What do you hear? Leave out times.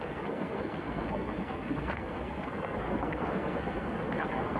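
Steady rushing, watery noise with faint scattered clicks and pops, growing slightly louder.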